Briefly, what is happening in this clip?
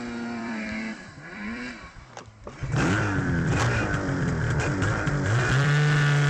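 Two-stroke 800 snowmobile engines with an SLP aftermarket head and pipe revving. First a more distant sled runs at fairly steady revs as it climbs the snowy slope.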